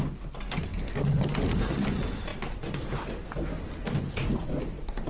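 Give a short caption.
Footsteps clattering and crunching over broken wooden floorboards and debris, with irregular knocks and scrapes of loose boards.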